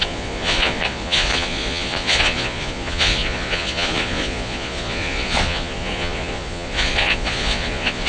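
Footsteps moving through a forest floor of dry needles and twigs, with irregular crackling and sharp twig snaps, the loudest about one and a half seconds in and about five and a half seconds in.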